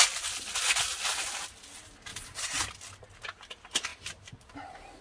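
Crinkly rustling of small plastic packaging and wiring parts being handled, densest in the first second and a half, then scattered light clicks and taps as the hands work among the cables by the battery.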